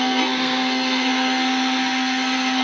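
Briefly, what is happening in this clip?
Electric kitchen mixer grinder (mixie) running steadily while grinding fresh corn kernels.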